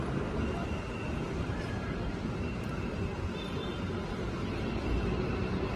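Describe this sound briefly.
Steady city traffic rumble heard from high above, with brief faint higher tones now and then.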